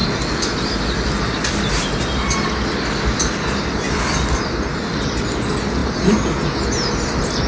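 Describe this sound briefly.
Steady outdoor background noise with a low hum, and small birds chirping briefly here and there.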